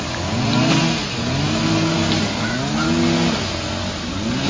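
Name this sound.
engine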